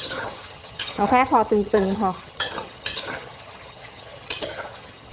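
Diced tofu deep-frying in oil in a metal wok, a steady sizzle, with a metal ladle knocking and scraping against the wok several times as the cubes are stirred. The tofu is just firm on the outside, fried only until set rather than golden and hard.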